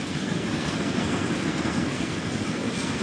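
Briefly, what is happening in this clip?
Freight wagons rolling past close by with a steady rumble and wheel clatter.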